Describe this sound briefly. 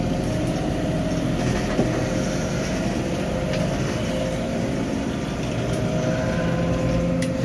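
Cab interior of a long-distance coach: the diesel engine runs steadily.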